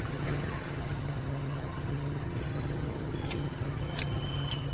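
Steady low rumble of road traffic passing close by, with a few light clicks scattered through it.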